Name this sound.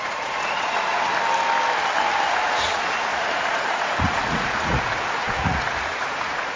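applause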